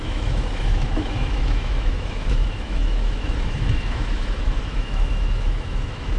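Low, fluctuating rumble of riding a bicycle: wind buffeting and tyre noise on a bike-borne action camera's microphone.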